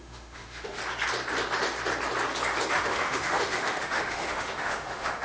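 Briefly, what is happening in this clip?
Small congregation clapping.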